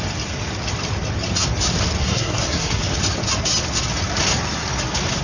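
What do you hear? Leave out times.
Truck cab interior while driving: the engine's steady low drone and road noise.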